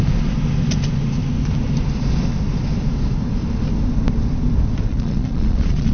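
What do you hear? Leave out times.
Car driving down a road, heard from inside the cabin.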